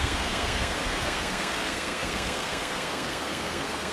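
Small rocky hill stream rushing steadily as it tumbles over little cascades.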